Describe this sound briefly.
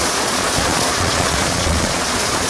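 Heavy thunderstorm downpour driven by strong wind gusts: a loud, dense, steady hiss of rain.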